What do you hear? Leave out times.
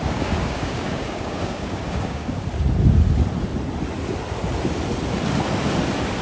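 Wind buffeting the microphone over the wash of sea surf.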